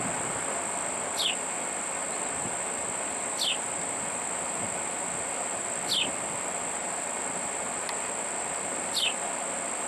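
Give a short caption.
Insects trilling steadily on one high note.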